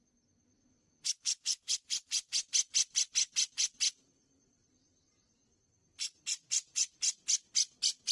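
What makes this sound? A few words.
bulbul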